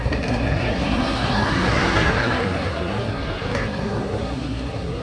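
Hybrid city bus passing close by. Its noise rises to a peak about two seconds in, then eases into the steady hum of street traffic.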